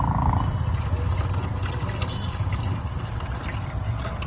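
Water trickling and pouring in a small steady stream as bottles of water are poured into an overheated car that has run dry. A steady tone in the first moment stops under a second in.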